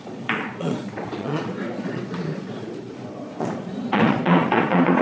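Billiard balls clacking: a quick run of five or six sharp knocks in about a second, with a single click a little earlier and low voices murmuring around it.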